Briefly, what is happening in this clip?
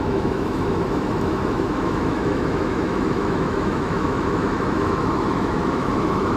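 A fan running with a steady whooshing noise.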